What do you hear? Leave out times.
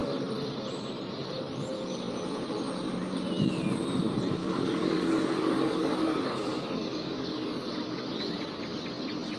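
Outdoor ambience.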